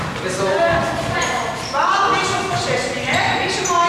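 Young players' voices calling out across an echoing sports hall, loudest about two seconds in and again near the end, with a basketball bouncing on the wooden court floor.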